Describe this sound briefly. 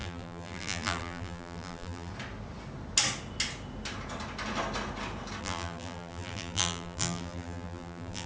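Irregular clicks and knocks as hardware and parts are handled and fitted on a CNC router's aluminium and steel frame during leg-kit assembly, with a few sharper knocks among them.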